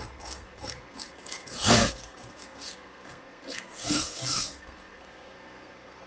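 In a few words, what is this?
fabric rubbing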